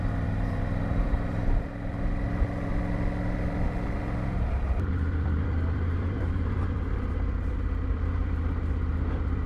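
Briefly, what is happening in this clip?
Triumph Tiger adventure motorcycle's three-cylinder engine running under way with wind noise.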